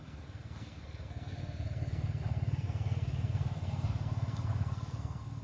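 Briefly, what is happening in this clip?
A motor vehicle passing.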